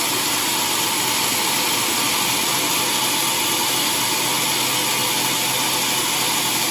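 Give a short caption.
Large band sawmill running steadily as its blade saws through a big teak log.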